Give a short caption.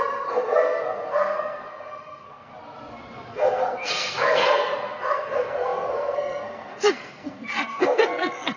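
A dog barking and yipping excitedly in repeated short runs while racing through an agility course.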